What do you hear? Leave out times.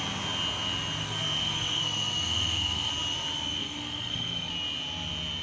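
WAM horizontal mixer running empty: its electric motor and gearbox turn the mixing shaft with a steady high whine over a low hum.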